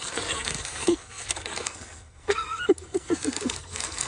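Paper burger wrapper crinkling and rustling as it is handled, then a burst of high-pitched giggling, about six quick pulses, past the middle.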